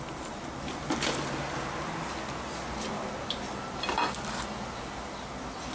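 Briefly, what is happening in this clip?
Metal tongs clinking against an aluminium steamer pot as steamed rolls are lifted out: a few sharp clanks.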